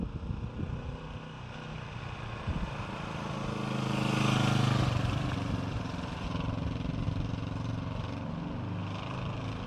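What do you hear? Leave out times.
Honda CB450 K5's DOHC parallel-twin engine as the motorcycle rides past.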